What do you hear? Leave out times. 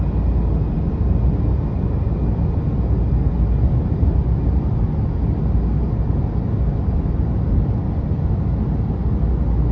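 Washington Metro 6000-series railcar running along the line, heard from inside the car: a steady rumble of wheels on track.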